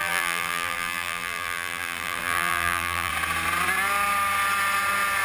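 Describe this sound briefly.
Super mini moto engine heard onboard at racing pace. It revs up along the straights and drops off into the corners.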